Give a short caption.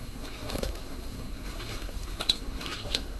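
Scattered small clicks and crinkling from hands handling a fabric backpack and its metal pin-back buttons, over a steady low hum.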